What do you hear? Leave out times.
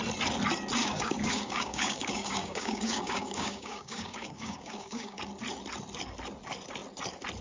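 Milk squirting from a cow's teats into a metal pail in rhythmic spurts as the cow is milked by hand.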